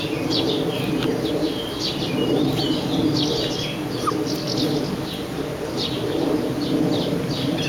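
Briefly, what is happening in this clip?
Small songbirds chirping and singing on and off in the background over a steady low hum.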